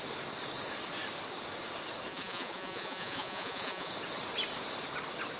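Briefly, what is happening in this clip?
Insect chorus: a steady, unbroken high-pitched trill.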